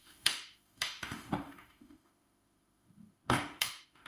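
Short clicks and taps from handling a smartphone and the small plastic plugs of a multi-head USB charging cable: one sharp click near half a second in, a quick cluster around a second in, and two sharp clicks near the end.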